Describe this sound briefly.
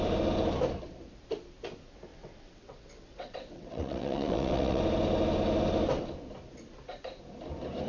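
Janome sewing machine straight-stitching bias binding onto a curved quilted edge.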